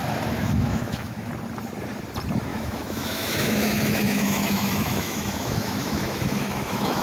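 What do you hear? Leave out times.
Traffic on a slushy street with wind on the microphone.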